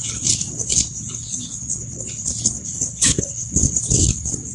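Sketchbook paper pages being handled and turned: a few short paper rustles and taps, the loudest near the end, over a steady high hiss.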